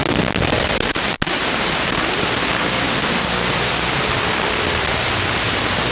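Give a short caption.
Steady hiss of radio static on an analog FPV video receiver's audio, broken by crackles and clicks.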